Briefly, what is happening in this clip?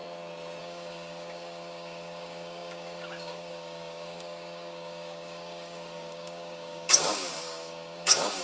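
A steady hum with several even tones.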